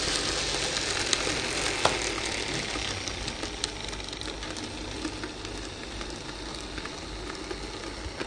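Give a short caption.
N-gauge model freight train rolling along sectional track: a steady rolling hiss with many fine clicks of small metal wheels over the rail joints.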